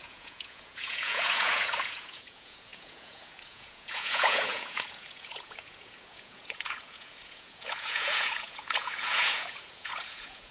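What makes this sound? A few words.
water splashing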